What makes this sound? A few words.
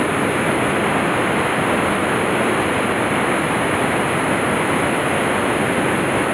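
stream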